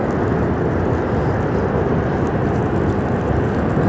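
Steady, loud rushing noise of a muddy debris flood surging down a river gorge after a glacier burst.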